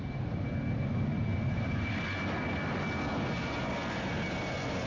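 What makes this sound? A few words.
jet airliner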